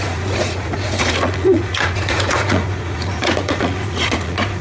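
Scattered light clicks and taps of a clear plastic tray and cardboard box being handled as an action camera is unpacked, over a steady low hum.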